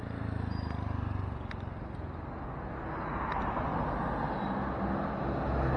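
Motor vehicle approaching: a low engine hum under road noise that grows steadily louder from about halfway through.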